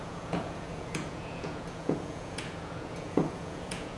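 Small battery-powered bait aerator pump running with a faint, steady low hum, freshly lubricated and working again after being dead. Several light, irregular clicks sound over it.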